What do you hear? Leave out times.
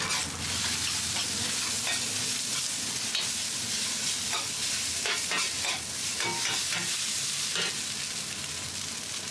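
Fried rice with cabbage and greens sizzling in a large shallow steel wok on a portable gas burner. A metal spatula scrapes and clicks against the pan as the rice is stir-fried.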